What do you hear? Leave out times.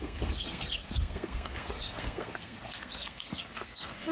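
Chickens clucking and cheeping nearby.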